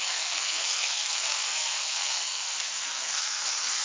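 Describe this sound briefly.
Thin slices of marinated beef sizzling in a hot pan.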